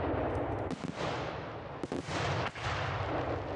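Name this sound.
fireworks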